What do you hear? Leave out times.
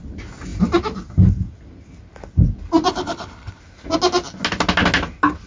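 Nigerian Dwarf goats bleating.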